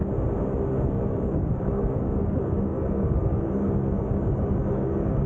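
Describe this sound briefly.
Jungfrau rack-railway (cog) train running steadily: a continuous rumble with a steady hum.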